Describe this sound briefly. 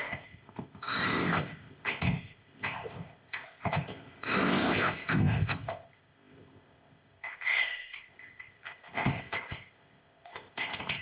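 Cordless drill driving wood screws up into a chair's wooden seat, run in many short bursts with pauses between them.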